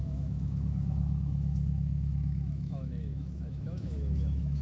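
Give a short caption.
Buggy engines running as a convoy of buggies drives past on a dirt road, the sound swelling as each one nears.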